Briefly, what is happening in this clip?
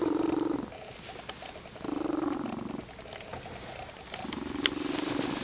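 Lynx-point Siamese cat purring very loudly.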